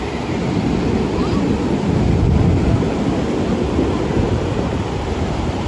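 Ocean surf breaking and washing up a sandy beach, a steady wash that swells a little about halfway through, with wind rumbling on the microphone.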